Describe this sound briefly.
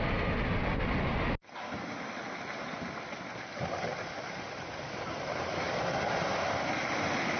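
Steady rushing roar of a landslide, rock, mud and water pouring downhill.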